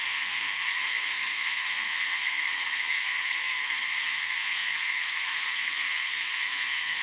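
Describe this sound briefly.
A steady insect chorus: a constant high buzz at an even level, without pauses.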